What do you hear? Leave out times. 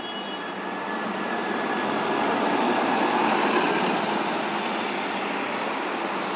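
New Flyer XD60 articulated city bus driving past.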